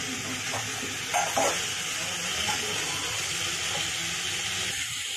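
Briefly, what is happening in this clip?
Potato and cauliflower pieces sizzling in oil and spice masala in a pan while being stirred, the spatula scraping and knocking against the pan now and then.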